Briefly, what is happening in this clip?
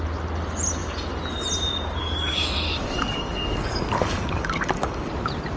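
Steady rush of flowing river water.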